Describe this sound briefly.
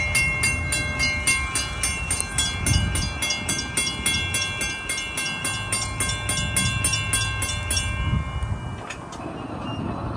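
Railroad crossing signal bells ringing in rapid, even strokes.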